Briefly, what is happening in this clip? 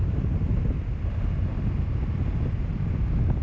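Steady vehicle and road traffic noise with wind rumbling on the microphone.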